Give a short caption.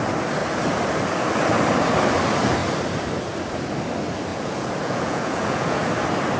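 Small sea waves breaking and washing up a sandy beach.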